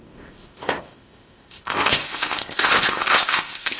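Clear plastic wrapping around a bundle of diamond-painting drill bags crinkling as it is picked up and handled. There is one brief rustle about a second in, then continuous crackling from about two seconds in.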